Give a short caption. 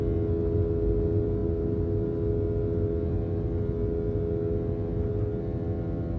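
Cabin noise of a Boeing 737-800 in operation: the CFM56 jet engines and airflow make a steady drone, with a held hum that stays on one pitch throughout.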